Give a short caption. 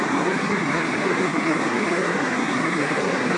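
Steady rush of fast water flowing in the creek below a dam.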